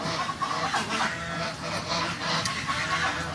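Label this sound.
bird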